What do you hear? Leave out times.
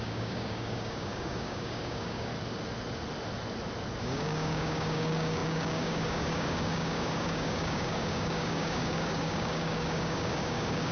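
Electric motor and propeller of an E-flite P-51 Mustang RC model plane, heard from on board, whining steadily at high throttle through the climb-out.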